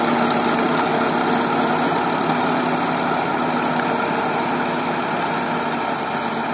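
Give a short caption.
Sonalika DI 35 tractor's three-cylinder diesel engine running steadily under load while driving a rotavator through the soil.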